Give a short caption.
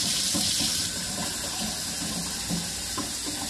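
Kitchen faucet running steadily into a stainless-steel sink. Water is first poured from a plastic measuring cup into a pot.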